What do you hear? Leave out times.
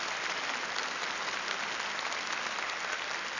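The last held note of a bamboo flute fades out.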